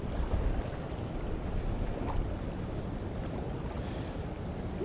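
Strong wind buffeting the microphone: a steady, loud rumble, with the choppy lake water beneath it.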